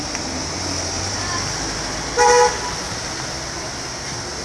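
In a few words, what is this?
vehicle horn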